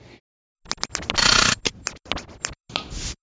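A quick, irregular run of sharp mechanical clicks, with a short scratchy rasp in the middle and a softer hiss near the end.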